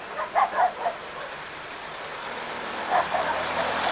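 Motor vehicles passing on the road: engine hum and tyre noise that grow louder toward the end. A dog barks in short bursts during the first second and again about three seconds in.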